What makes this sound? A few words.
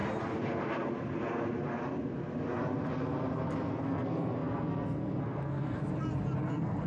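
wind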